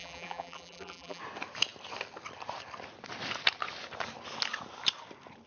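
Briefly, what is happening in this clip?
Close-miked eating of fried chicken: the crisp coating bitten and pulled apart by hand and the meat chewed, heard as irregular crunches and clicks throughout.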